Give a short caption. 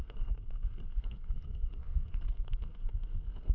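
Wind buffeting the microphone of a camera riding along on a moving mountain bike, a steady low rumble with constant small clicks and rattles from the bike over rough ground.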